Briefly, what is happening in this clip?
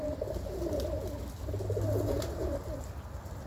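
Domestic pigeons cooing, several birds' coos overlapping continuously, over a low rumble.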